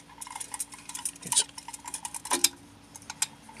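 Irregular light metallic clicks and scrapes as the metal case of a Honeywell L404A steam pressure control is handled and turned in the hand.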